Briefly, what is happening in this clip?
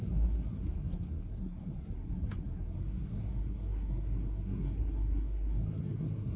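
Low rumble of a car's engine and tyres heard from inside the moving car, the engine note rising and falling as it speeds up and slows, with a few faint clicks.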